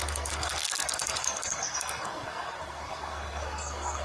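Plastic biscuit-packet wrapper crinkling as it is handled and opened: a quick run of crackles over the first two seconds that then dies away. A bird chirps a few times, high and short.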